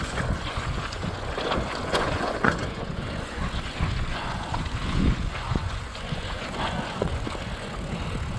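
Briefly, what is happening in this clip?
Mountain bike ridden on a dirt trail.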